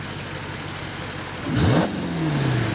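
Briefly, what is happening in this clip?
Audi RS4 B8's 4.2-litre V8 through a custom straight-pipe exhaust, free-revving at a standstill.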